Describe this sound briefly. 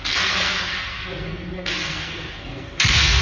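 Bamboo shinai swords cracking against each other and on kendo armour, about six sharp echoing strikes.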